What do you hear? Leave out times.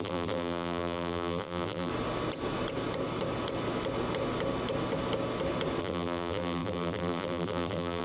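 Dado mini pulsed laser welder firing along the seam between two chrome stainless steel plates.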